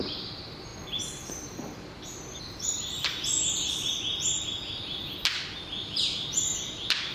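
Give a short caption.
Birds chirping and calling.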